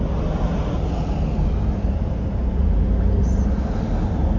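Steady road noise of a car driving along a highway, heard from inside the moving car: a low rumble of tyres and engine with a hiss of wind.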